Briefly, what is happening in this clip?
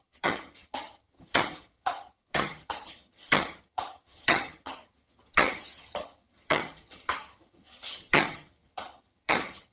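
Table tennis rally.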